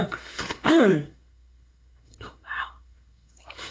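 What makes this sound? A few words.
throat clearing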